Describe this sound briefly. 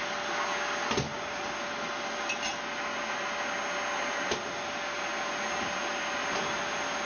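Canister vacuum cleaner running steadily with a constant motor whine, and a few sharp knocks as the wand and floor nozzle bump the wooden floor and furniture.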